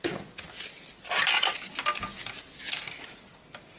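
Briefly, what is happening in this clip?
Irregular rustling and light clicks of cables in braided sleeving being handled and pulled by gloved hands.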